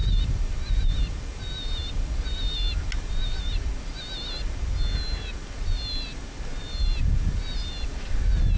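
Predator call sounding a steady series of short, high, wavering squeals, nearly two a second, used to lure in a coyote. Under it is a low wind rumble on the microphone, and a single sharp click comes about three seconds in.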